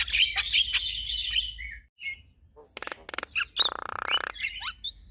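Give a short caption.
Two Javan mynas, male and female, calling back and forth in a duet: fast runs of harsh squawks, clicks and chatter mixed with whistled glides, broken by short pauses.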